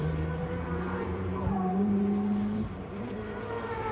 Unnamed Road, Louth, UK - british superbikes 2002 ... superbikes ...
british superbikes 2002 ... cadwell park ... superbikes qualifying ... one point stereo mic to minidisk ... correct date ... time not ...